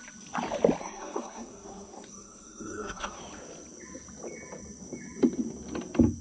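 A wooden canoe paddle dipping and pulling through river water, with irregular splashes and a few knocks as the strokes come.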